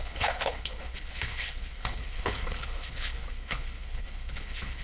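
A folding cardboard game board being handled and folded on a table: a scattering of light taps, clicks and soft scrapes.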